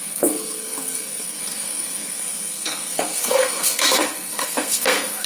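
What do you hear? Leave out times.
Steel spatula scraping and clinking against an aluminium pressure cooker as rice is tipped in and stirred into wet vegetable masala, over a low sizzle.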